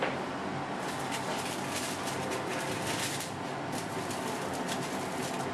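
Bacon-wrapped asparagus frying in a pan, the fat crackling and spitting densely for several seconds, over a steady low hum.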